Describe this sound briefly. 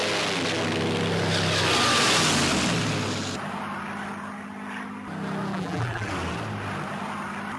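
Propeller biplane engines droning, their pitch sliding down and up as planes pass close, mixed with machine-gun fire.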